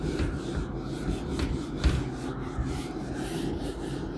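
A board duster wiped back and forth across a whiteboard, erasing marker writing: continuous rubbing with a few light knocks.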